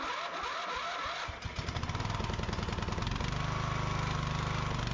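Briggs & Stratton riding-mower engine cranked by its electric starter, catching about one and a half seconds in and then running steadily with an even pulsing beat. Its crankcase is overfilled with oil at this point.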